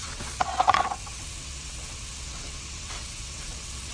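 Sliced mushrooms sizzling in oil in a cast iron skillet, with a metal spatula scraping and clattering against the pan in a short burst about a second in.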